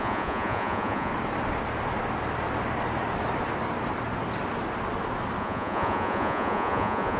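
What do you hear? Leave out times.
Steady outdoor town ambience: a continuous wash of distant road traffic.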